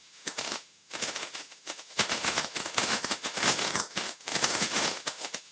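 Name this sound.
trading cards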